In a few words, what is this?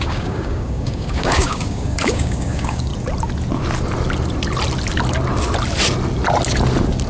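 bird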